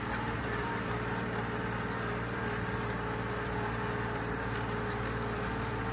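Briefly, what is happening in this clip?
John Deere tractor engine running steadily while pulling a PTO-driven rotary hay tedder through cut hay.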